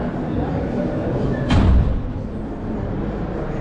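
A single loud thud about two seconds in, over steady room noise.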